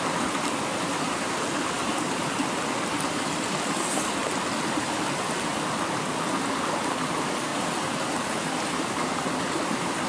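Small woodland stream running: a steady, even rush of water.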